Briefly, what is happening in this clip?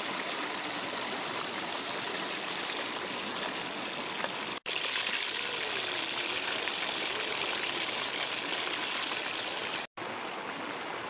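Steady rushing of a stream, with a louder, brighter hiss of whole frogs frying in hot oil in a steel wok in two long stretches. The sound drops out for an instant several times.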